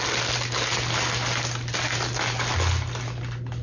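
Plastic wrapping of bulletin-board border packs crinkling as they are handled, in irregular rustles that die down over the last second or so.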